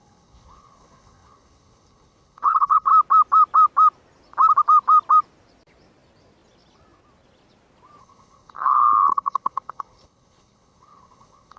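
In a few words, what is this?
zebra dove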